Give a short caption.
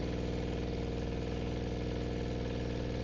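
A motor running steadily.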